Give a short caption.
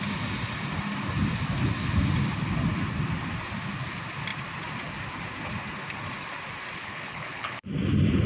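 Thunderstorm: steady rain noise under a continuous low rumble of thunder.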